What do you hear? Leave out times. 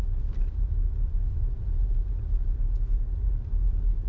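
Car driving on snowy streets.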